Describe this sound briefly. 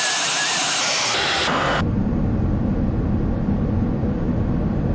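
Steady airflow hiss on an Embraer 190 flight deck in flight, with faint whistling tones drifting in pitch.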